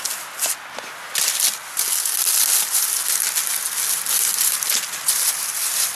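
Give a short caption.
Dry leaf litter and twigs rustling and crackling under a hand digging mushrooms out of the forest floor, with irregular sharp snaps.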